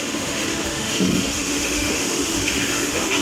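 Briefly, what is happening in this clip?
Kitchen faucet turned on and running steadily into a stainless steel sink while a whole fish is rinsed under the stream, the water splashing off the fish and gloved hands.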